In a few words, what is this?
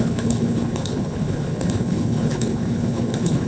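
computer mouse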